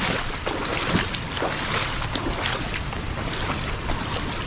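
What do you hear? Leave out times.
Legs wading through shallow floodwater, with repeated splashing and swishing at every step and wind on the microphone.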